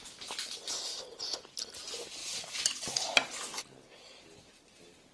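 Close-miked eating sounds: chewing a spoonful of pork kimchi jjageuli, with wet, crackly mouth noises and small clicks, stopping suddenly about three and a half seconds in.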